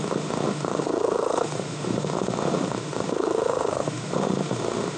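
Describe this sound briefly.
Domestic calico cat purring steadily while asleep.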